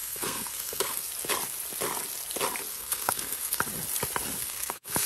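Diced beef chuck frying in hot oil in a pan: a steady sizzle with scattered crackles and pops. The sound breaks off for an instant about four and a half seconds in.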